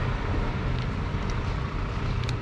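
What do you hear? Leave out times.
A heavy road vehicle rumbling past.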